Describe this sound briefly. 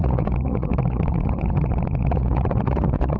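Heavy rumbling wind noise on the microphone while riding.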